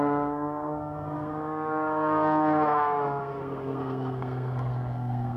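Pitts Special aerobatic biplane's piston engine and propeller making a steady, buzzing drone as it flies its routine. The drone swells to its loudest about two and a half seconds in, then fades.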